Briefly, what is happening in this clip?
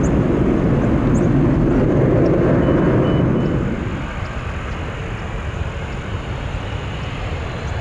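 Jet airliner engine noise as a plane passes.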